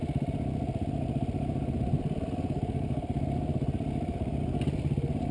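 Dual-sport motorcycle engine running steadily with a rapid, even pulse, heard from on the bike itself as it rides slowly along a dirt road.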